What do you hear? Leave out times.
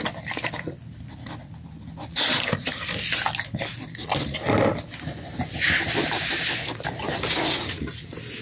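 A dog licking and lapping at a clear plastic bowl, its tongue and muzzle knocking the plastic in irregular wet clicks.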